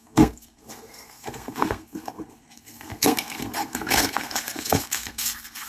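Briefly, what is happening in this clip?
Packaging being handled and torn open by hand, rustling and crinkling.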